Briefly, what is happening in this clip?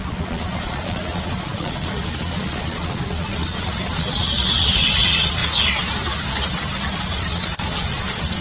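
Outdoor ambience: a steady hiss and low rumble.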